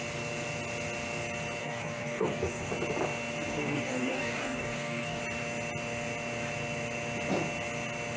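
Vacuum pump of a prosthetic lamination setup running with a steady hum, pulling suction on the lamination bag. A few light knocks and taps sit over it, about two and a half seconds in and again near the end.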